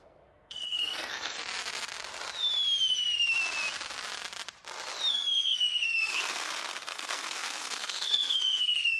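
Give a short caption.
Fireworks.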